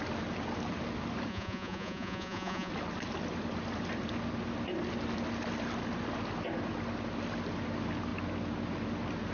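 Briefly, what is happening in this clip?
Steady low drone of the tug-barge Dorothy Ann/Pathfinder's engines while it is underway, with wind and water noise and a few sharp clicks.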